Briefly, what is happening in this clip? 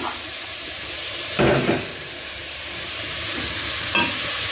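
Diced red pepper and onion sizzling in oil in a stainless steel pot, with a steady hiss.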